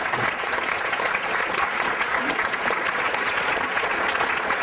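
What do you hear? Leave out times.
Audience applauding steadily, a dense, even clapping from a large seated crowd.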